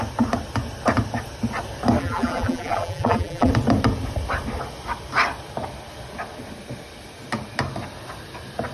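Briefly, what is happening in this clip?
Wooden spoon stirring and scraping cornmeal toasting in butter in a nonstick frying pan, with irregular knocks of the spoon against the pan.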